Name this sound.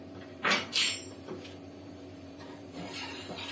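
kitchenware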